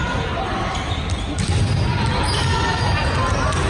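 A volleyball bouncing several times on a hardwood gym floor, in the second half, over indistinct chatter of players and spectators echoing in the gym.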